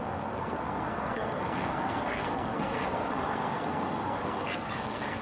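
Plum slices, butter and sugar sizzling steadily in a hot cast iron skillet, with a few faint taps of a wooden spoon stirring them.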